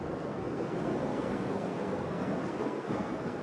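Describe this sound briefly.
Steady rush of sea waves and wind, gently swelling and easing, with no engine note heard.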